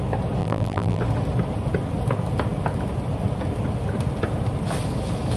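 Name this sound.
spoon and colander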